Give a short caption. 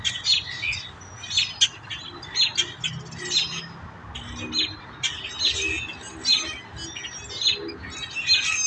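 Many birds chirping and calling over one another without a break.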